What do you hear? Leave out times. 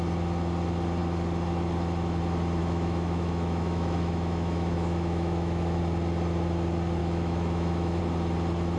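Cessna 172's engine and propeller droning steadily.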